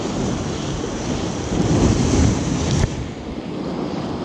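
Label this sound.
sea waves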